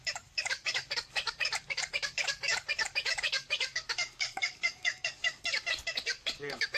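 Rapid, high-pitched animal calls repeated several times a second.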